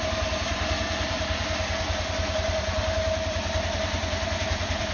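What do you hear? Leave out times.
Large vertical band saw running steadily while a mahogany log is fed through and sawn lengthwise.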